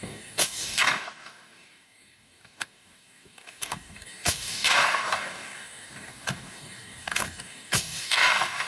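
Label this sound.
rifle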